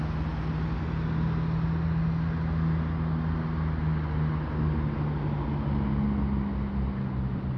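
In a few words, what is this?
road traffic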